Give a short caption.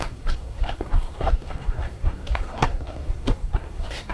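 Close-miked chewing of a mouthful of fried rice eaten by hand: a dense run of short, irregular wet clicks and smacks.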